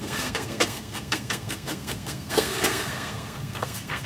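A printer running: a quick, irregular series of mechanical clicks, with a brief whir about two and a half seconds in.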